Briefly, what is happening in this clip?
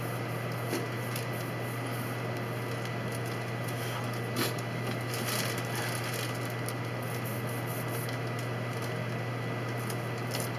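Paintbrush strokes laying wet paint on wooden boat floorboards: soft, irregular swishing over a steady low hum.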